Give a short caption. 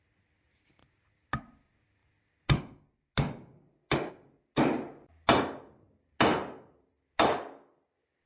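Hammer blows on a socket used as a drift, driving a ball bearing into its seat in a reel mower's metal side frame: a few light taps.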